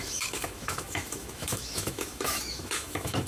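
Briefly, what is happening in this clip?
Irregular sharp taps and clicks of kitchen work: a knife slicing vegetables on a wooden cutting board, with a spoon knocking against a metal pot.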